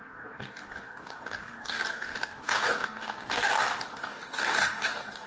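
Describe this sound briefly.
Wrapper of a hockey card pack being torn open and crinkled by hand.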